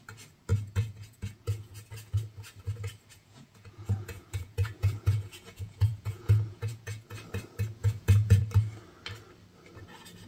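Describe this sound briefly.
Ink blending brush rubbing and dabbing ink onto cardstock.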